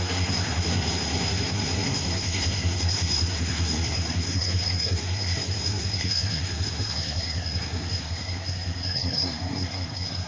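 Diesel-hauled passenger train rolling past close by, its coaches' wheels rumbling and clattering on the track, with a steady high-pitched wheel squeal over the top.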